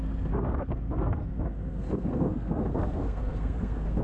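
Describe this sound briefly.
Wind buffeting the microphone in loud, gusting rushes over a low machine rumble.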